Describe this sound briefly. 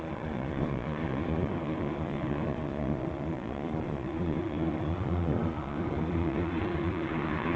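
Twin turbofan engines of an Airbus A220 (Bombardier CSeries) running at taxi power as the jet rolls along the taxiway. It is a steady, even rush of engine noise with a steady low humming tone that fades in and out.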